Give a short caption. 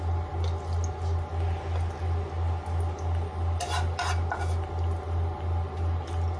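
Chopsticks clicking and scraping against a metal frying pan as marinated vegetables and sauce are pushed out of it, in a few short clusters.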